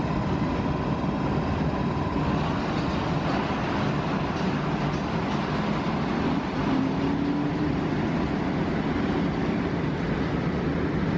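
SBB Re 4/4 II electric locomotive and its train of double-deck coaches running past along the platform: a loud, steady rumble of motors and wheels on rails, with a faint rising whine about halfway through.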